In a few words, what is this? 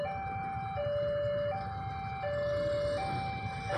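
level crossing alarm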